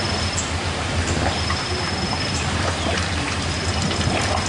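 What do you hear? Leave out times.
An elephant chewing its food.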